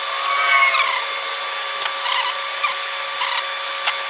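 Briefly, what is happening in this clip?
Proxxon electric chisel, a small reciprocating power carver, running as it cuts detail into a wooden owl: a steady motor whine over a hiss, with rapid ticking of the blade against the wood.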